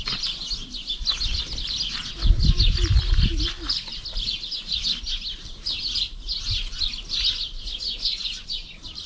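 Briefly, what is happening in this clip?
Pack donkeys walking over stony ground, their hooves knocking on the gravel.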